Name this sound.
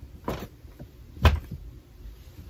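footsteps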